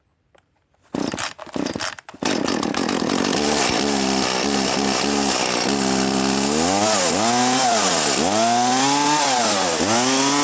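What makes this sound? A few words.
chainsaw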